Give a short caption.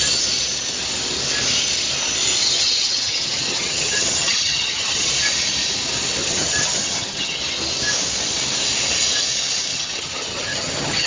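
Covered hopper cars of a freight train rolling past close by: a steady rumble of steel wheels on rail with high-pitched wheel squeal over it.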